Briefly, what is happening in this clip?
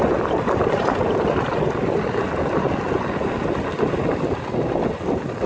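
Wind buffeting the microphone while mountain-bike tyres crunch over a gravel track, with frequent small knocks and rattles as the bike rolls over stones.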